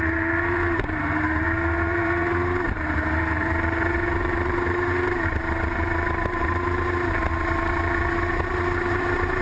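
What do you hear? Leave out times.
Racing sidecar's engine heard on board at race pace. Its pitch climbs and falls as it speeds up and slows for corners, with several quick dips as it shifts gear, over a steady rushing noise.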